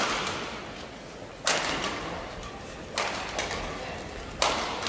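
Badminton rally: rackets striking the shuttlecock about every second and a half, five sharp hits, each with a reverberant tail from the hall.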